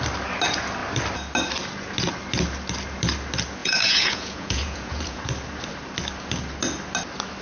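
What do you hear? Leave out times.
Metal fork mashing boiled potatoes in a glass bowl: irregular clinks and taps of the tines against the glass as the potato is pressed down.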